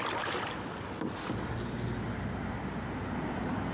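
Kayak paddling: a short patter of water splashing off the paddle, then a sharp knock a little over a second in and a lighter one just after, like the paddle striking the kayak's hull.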